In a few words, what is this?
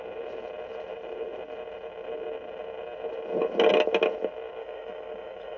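fetal doppler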